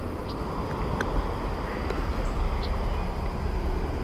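Riverside ambience: a steady high insect drone, a low rumble that swells about a second in, and a few faint light clicks.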